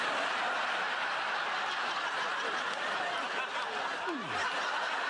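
Studio audience laughing loudly, breaking out suddenly at a punchline and holding steady.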